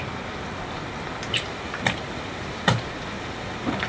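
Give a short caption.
Potato sticks deep-frying in hot oil in a pot.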